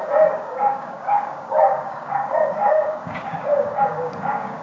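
A small dog yapping over and over in short, high-pitched yaps, about two a second.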